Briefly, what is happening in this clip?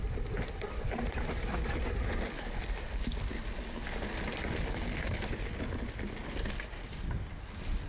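Orange P7 steel hardtail mountain bike ridden down a rough dirt forest singletrack, heard through a camera mounted on the rider: a continuous rumble of tyres over roots and ruts, with the bike knocking and rattling at each bump.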